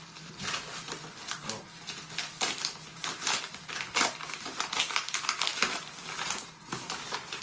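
Yellow mailing bag being pulled and torn open by hand: irregular crackling and crinkling of the packaging with short sharp rips.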